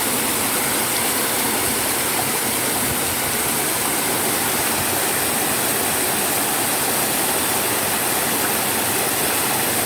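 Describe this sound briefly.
Mountain stream rushing steadily over small rock cascades.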